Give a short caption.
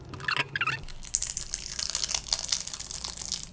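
Foil sheet and adhesive tape being peeled off a faux-leather book cover: a quiet start.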